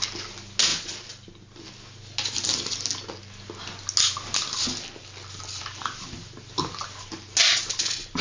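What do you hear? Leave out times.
Two people chewing candy close to the microphone: a dense run of irregular, sharp mouth and chewing sounds.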